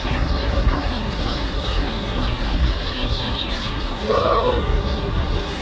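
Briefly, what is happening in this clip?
City street ambience while walking: a steady wash of traffic and distant voices, with high chirps scattered throughout.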